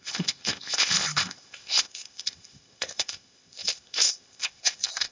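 Foil wrapper of a trading-card pack crinkling and tearing as it is opened, a run of irregular sharp crackles with the loudest about four seconds in.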